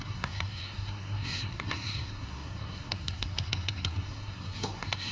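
Keys of a TI-Nspire CX II-T graphing calculator clicking as buttons are pressed: a few separate clicks, then a quick run of about seven presses a little after three seconds in, and a few more near the end.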